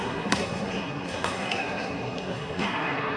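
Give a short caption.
Badminton rally.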